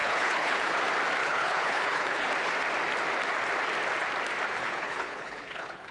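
Audience applauding, a dense, steady clapping that dies away over the last second or so.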